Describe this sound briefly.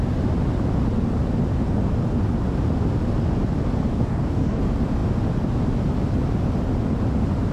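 Diamond DA62 twin-engine airplane in flight, heard from inside the cabin: a steady low drone of engines and airflow that does not change.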